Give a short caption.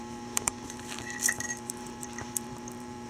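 Steady electrical hum.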